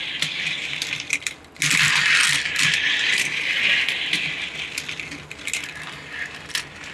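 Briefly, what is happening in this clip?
Small plastic toy cars rolling along a plastic track under a finger, with their wheels rattling and clicking over the track.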